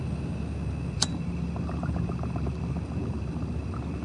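A single sharp click about a second in, then faint, quick bubbling of water in a glass bong as it is drawn on.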